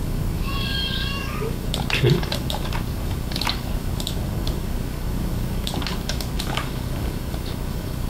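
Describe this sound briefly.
Sparse, irregular computer keyboard and mouse clicks over a faint low steady hum.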